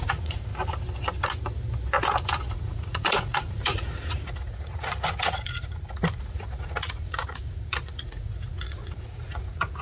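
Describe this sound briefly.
Irregular clicks and light clatter of wires, connectors and small circuit boards being handled and pulled out of a plastic control box, with a few sharper clicks. A faint steady high-pitched tone runs underneath.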